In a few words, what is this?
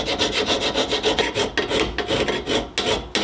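belt grinder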